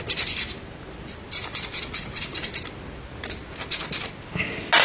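Quick scratchy scrubbing strokes in three short bursts, then a single sharp clatter near the end.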